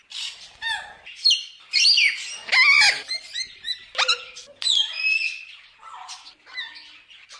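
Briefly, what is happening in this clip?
Wild macaws calling: a busy string of short squawks and chirps.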